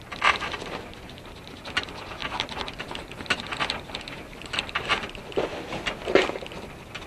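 Irregular scrapes and clicks of a screwdriver tip pushing the edge strip of a new RV awning fabric into the groove of the awning roller tube.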